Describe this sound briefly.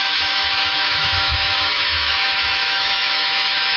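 AC TIG welding arc on aluminum from an ARCCAPTAIN TIG 200P welder, a steady electric buzz.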